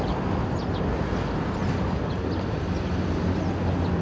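Roadside traffic noise: a steady low rumble of vehicle engines on the road, growing a little louder near the end, over a noisy wash of wind on the microphone.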